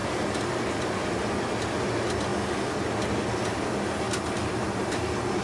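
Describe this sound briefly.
Steady cockpit noise of a Boeing 727-200 on final approach with gear and flaps down: rushing airflow and engine noise.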